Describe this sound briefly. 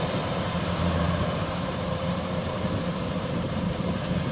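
Kubota DC-105X rice combine harvester running steadily as it cuts rice: diesel engine hum and threshing machinery.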